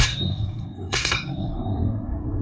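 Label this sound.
hammer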